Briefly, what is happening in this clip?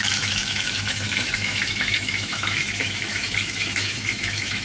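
Battered chicken strips deep-frying in hot oil in a stainless steel pot.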